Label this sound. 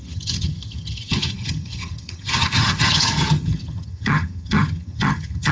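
knife chopping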